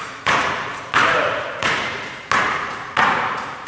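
Basketball dribbled on a hardwood gym floor, a steady run of sharp bounces about three every two seconds, each ringing and echoing in the hall.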